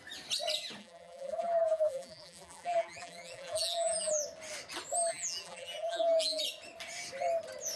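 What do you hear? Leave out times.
A flock of parrots calling: a steady wavering chatter under many high chirps, whistles and sharper calls.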